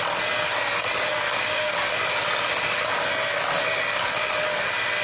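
Electric hand mixer running with a steady whine, its beaters working a thick cream cheese and shredded-cheese mixture in a stainless steel bowl. The whine steps up in pitch near the end.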